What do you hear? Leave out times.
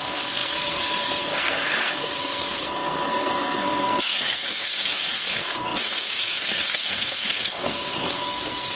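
Corded angle grinder running with a steady whine while its disc grinds a metal wheel rim, a loud continuous hiss of abrasive on metal broken by a few short dips.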